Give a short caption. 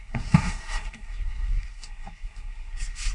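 A hand-held 3D-printed plastic model cabin being handled: small scattered clicks and rubs of plastic, with a few low handling bumps, over a steady low hum.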